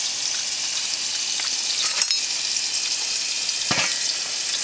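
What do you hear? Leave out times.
Beef steak sizzling in a frying pan on a small camp stove: a steady frying hiss.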